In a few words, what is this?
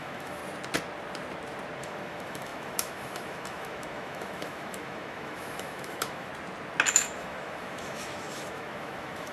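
pry tool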